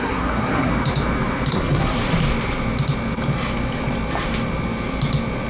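Computer mouse buttons clicking in quick pairs, about five times, spaced irregularly, over a faint steady room hum.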